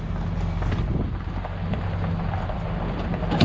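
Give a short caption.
Pickup truck engine running steadily at low speed while hitched to a grain weigh wagon.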